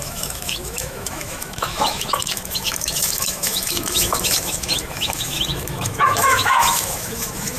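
Mother hen clucking as she and her newly hatched chicks peck feed from a ceramic plate, with scattered sharp beak taps on the plate. The loudest clucking comes about six seconds in.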